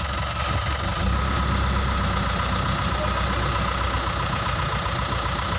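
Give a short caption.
The vehicle's engine idling steadily, heard from inside the cab, with a few brief knocks.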